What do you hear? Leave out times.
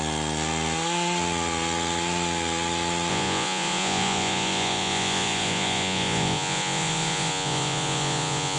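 Gas chainsaw running at full throttle while crosscutting a large American chestnut log, its pitch dipping several times as the chain bites into the wood.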